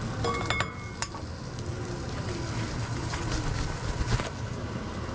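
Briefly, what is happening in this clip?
Beef burger patties sizzling on a flat-top griddle over a steady low hum, with scattered clicks and scrapes of a metal spatula on the steel plate.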